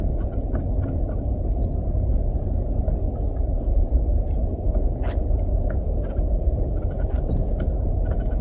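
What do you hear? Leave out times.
Birds giving scattered short chirps and clicks over a steady low background hum.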